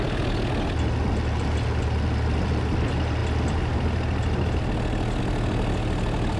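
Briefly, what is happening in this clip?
1960 Fordson Dexta tractor's three-cylinder diesel engine running steadily as the tractor drives along the road, heard from the driver's seat just behind the upright exhaust stack. The sound shifts abruptly in tone several times.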